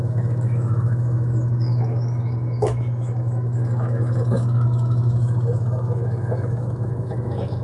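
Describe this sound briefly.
Steady hum of an electric pasta-rolling machine running as dough is passed through its rollers.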